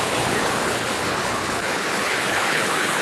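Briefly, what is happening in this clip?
Surf breaking on a sandy beach: a steady rush of waves.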